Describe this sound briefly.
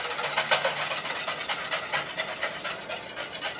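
Hand whisk beating liquid cake ingredients of egg, mayonnaise and water in a mixing bowl: a fast, continuous run of scraping and clicking strokes against the bowl.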